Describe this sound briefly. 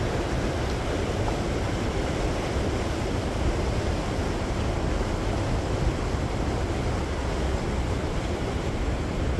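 Water rushing steadily down a concrete canal over a small weir.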